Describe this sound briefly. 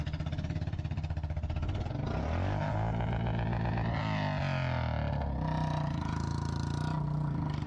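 A vehicle engine running with a steady pulsing beat.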